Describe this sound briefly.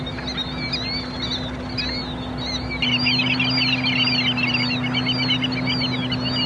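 A flock of birds calling, many rapid high calls overlapping in a continuous chatter over a steady low hum.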